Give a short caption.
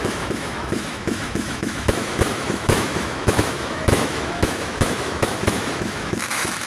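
191-shot 'Easy Money' firework cake firing continuously: a rapid stream of shots and bursts.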